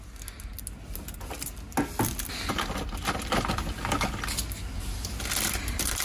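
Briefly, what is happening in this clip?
Plastic and foil packaging rustling and crinkling as snack and supplement items are handled on a storage-cart shelf. The crinkling thickens into a dense run of crackles as a foil sports drink-mix sachet is handled.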